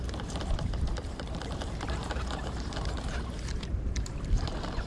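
Spinning reel being cranked by hand, its gears giving a fast, even clicking as new line winds onto the spool.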